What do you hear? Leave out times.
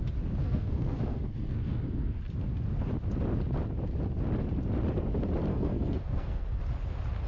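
Strong wind blowing across the microphone, a steady low rumble that rises and falls in gusts.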